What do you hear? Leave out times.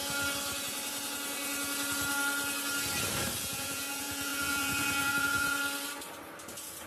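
Large circular rip saw cutting through timber: the blade runs with a steady whine under the loud noise of the cut.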